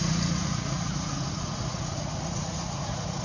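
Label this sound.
motor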